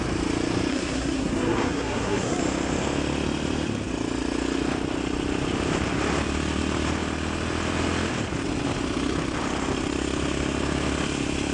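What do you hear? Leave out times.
Yamaha Raptor 700 ATV's single-cylinder four-stroke engine running as it is ridden.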